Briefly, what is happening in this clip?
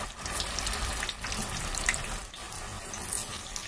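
Balls of bread pakoda batter deep-frying in hot oil in a kadai: a steady sizzle and bubbling, dotted with many small crackles and pops.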